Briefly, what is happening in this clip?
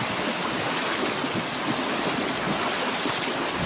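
Horses wading across a river: water rushes and splashes steadily around their legs, with many small sharp splashes throughout.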